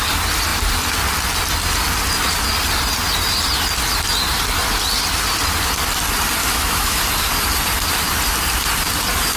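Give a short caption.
Outdoor ambience: a steady rushing noise with a low rumble, and birds chirping high up now and then.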